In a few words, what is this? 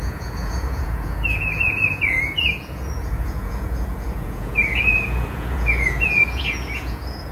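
bird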